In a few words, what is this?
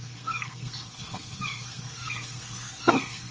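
animal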